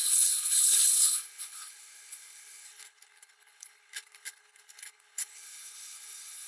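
Bowl gouge cutting end-grain cherry on a spinning wood lathe: a hiss of shavings for about two seconds. The lathe's faint motor whine then drops as the lathe is stopped, near silence with a single click, and the whine rises again as the lathe is restarted about five and a half seconds in.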